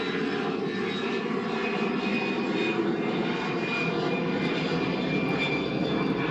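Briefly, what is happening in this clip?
Jet engines of an Airbus A319 airliner at climb thrust just after takeoff.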